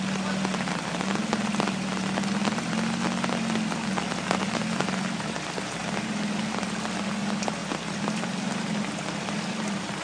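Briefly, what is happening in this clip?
Steady patter of rain with many small drop ticks, over a low steady hum.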